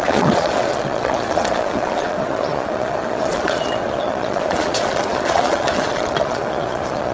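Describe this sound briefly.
River water running over a rocky bed, a steady rushing flow, with a few brief gurgles and small splashes scattered through it.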